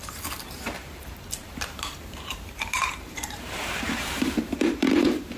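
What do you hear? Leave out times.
Hard ice being bitten and chewed close to the microphone. A few faint crunches come first.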